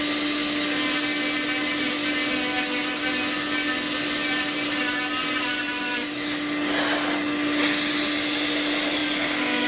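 Cordless rotary tool running at a steady high speed, its cutting bit grinding out a servo-bay opening in a model glider's fuselage, with a vacuum hose at the cut. The grinding gets rougher for about a second around six and a half seconds in.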